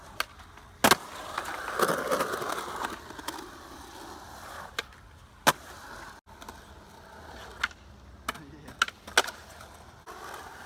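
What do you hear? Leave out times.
Skateboard wheels rolling over concrete, with many sharp clacks of the board popping and landing spread throughout.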